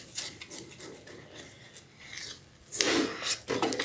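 Wooden spoon stirring and scraping thick molasses pudding in a stainless steel pot: faint rubbing strokes, louder about three seconds in.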